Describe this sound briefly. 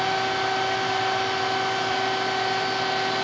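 Citizen L20 CNC Swiss lathe running under power: a steady machine hum with several constant tones over a noisy wash.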